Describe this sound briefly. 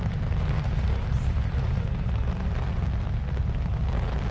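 Heavy typhoon rain pouring steadily onto an umbrella and the wet pavement, a dense hiss with a deep, constant rumble underneath.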